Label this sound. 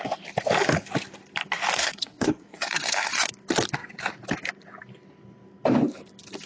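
foil pack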